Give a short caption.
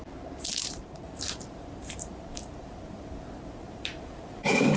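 Scattered light knocks and taps of a kitchen knife and fingers on a wooden cutting board as thin banana slices are handled.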